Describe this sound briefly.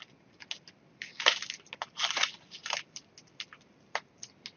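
Small plastic bags of diamond painting beads being handled, crinkling and clicking in short, scattered rustles.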